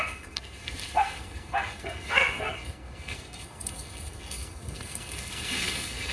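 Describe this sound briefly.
A dog barking while the dogs chase each other in play.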